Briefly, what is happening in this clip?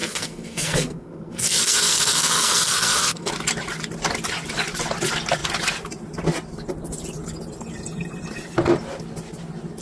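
Plastic cling film and the foam tray of raw chicken gizzards crackling as the pack is opened and tipped into an aluminium pot in a stainless steel sink, with a few sharp knocks on the steel.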